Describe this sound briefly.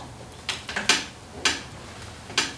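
Movement noise as someone gets up from a desk.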